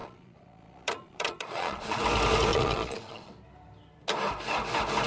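Road roller's diesel engine being cranked by its starter motor, jumped directly at the starter because the ignition key switch is faulty. A few sharp clicks come first, then two bursts of cranking, the second starting about four seconds in, without the engine catching.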